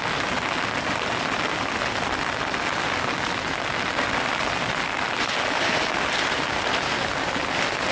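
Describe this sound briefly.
Heavy rain falling steadily.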